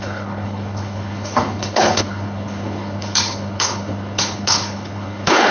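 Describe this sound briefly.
Knocks and latch clicks of a door.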